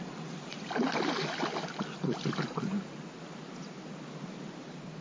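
Hooked wild common carp (sazan) thrashing and splashing at the water's surface close to the rod tip, in a run of splashes from about one to three seconds in, after a single sharp click just before.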